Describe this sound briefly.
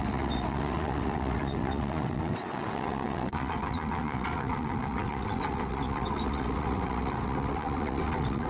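SHANTUI DH17C2 bulldozer's diesel engine working steadily while pushing sand.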